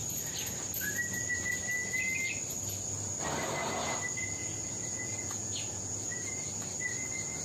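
Steady high-pitched insect drone, with a thin, long, whistle-like tone that comes and goes and a short breathy rush about three and a half seconds in.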